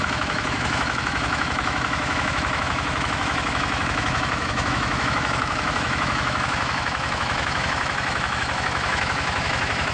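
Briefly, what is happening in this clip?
Quick G1000 two-wheel hand tractor's single-cylinder diesel engine running steadily under load as it pulls a plow through a flooded, muddy rice paddy.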